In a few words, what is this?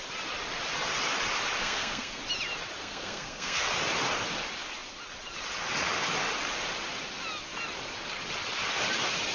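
ocean waves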